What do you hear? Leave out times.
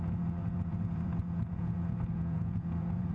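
Sea-Doo personal watercraft engine and jet drive running steadily at cruising speed, about 30–35 mph, with its note shifting slightly a few times. Small knocks from the hull running over the chop.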